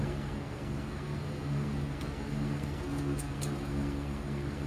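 Steady hum of an electric fan, with a few faint clicks of a fork against a bowl as a patty is turned in beaten egg.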